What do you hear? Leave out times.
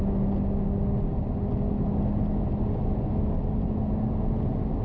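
Honda Civic Type R FK8's 2.0-litre turbocharged four-cylinder engine accelerating hard, heard from inside the cabin. The engine note climbs slowly and drops back as it shifts up.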